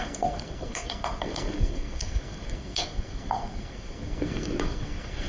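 ASMR trigger sounds close to the microphone: a string of short, sharp clicks, unevenly spaced at about two a second, with no whispering.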